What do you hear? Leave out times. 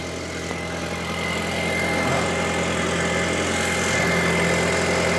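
Audi TT Mk1's 1.8T turbocharged four-cylinder engine idling just after a restart, with a thin steady high whine over the idle.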